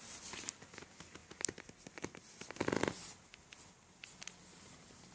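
Sheltie puppy digging and nosing through a pile of towels and blankets: fabric rustling with quick scratchy clicks, and a louder rubbing burst about two and a half seconds in, then quieter rustling.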